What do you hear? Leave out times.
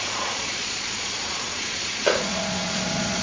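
Airbrush spraying paint: a steady hiss of air and paint from the nozzle.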